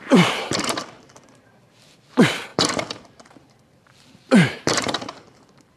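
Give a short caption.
Bumper-plate-loaded barbell touching down on the floor at the bottom of each single-arm deadlift rep.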